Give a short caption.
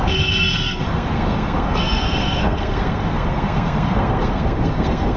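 Steady wind rush on a bike-mounted action camera's microphone, with road traffic, while riding in a cycling pack.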